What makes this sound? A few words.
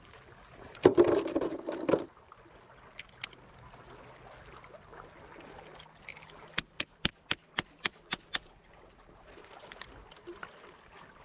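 hammer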